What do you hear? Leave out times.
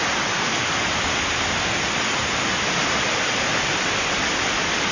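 Hail and heavy rain pelting down, a steady dense hiss of many small impacts.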